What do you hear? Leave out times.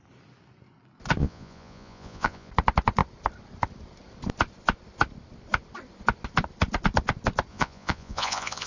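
Kitchen knife chopping carrot on a wooden cutting board.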